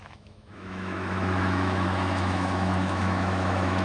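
A red battery-powered walk-behind lawn mower spins up about half a second in, then runs with a steady hum while cutting grass.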